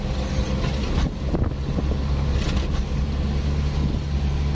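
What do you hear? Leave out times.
A motor vehicle driving at a steady pace: a constant engine hum under road noise, with a few light knocks along the way.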